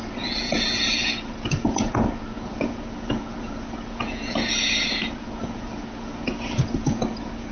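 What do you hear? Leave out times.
Scattered sharp clicks from computer input devices, about a dozen at irregular intervals.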